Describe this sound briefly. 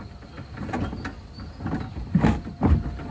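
A few dull knocks and scrapes as an empty plastic IBC-tote grow bed is pushed and pressed down into its steel cage frame onto timber supports.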